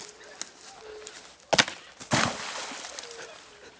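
A crude homemade axe striking a charred, burnt tree stump with a sharp crack, followed a moment later by a longer crash and splintering as the stump breaks and falls over into shallow water.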